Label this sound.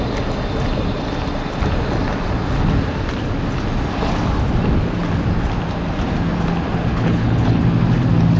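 motorbike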